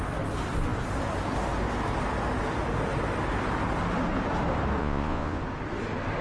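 Steady road traffic noise: cars running along a city street.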